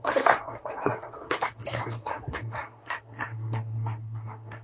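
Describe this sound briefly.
Kittens playing with a plastic Tower of Tracks ball toy: irregular clatters and knocks as the balls are batted and rattle around the tracks, mixed with scuffling on the floor.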